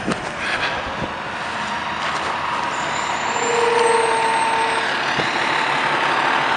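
E-One Cyclone fire pumper's diesel engine running as the truck rolls slowly across the lot, with a brief steady tone near the middle.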